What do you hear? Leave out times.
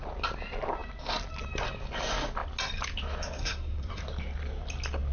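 Close-up mukbang eating: two people slurping and chewing forkfuls of spicy instant noodles, in short irregular bursts.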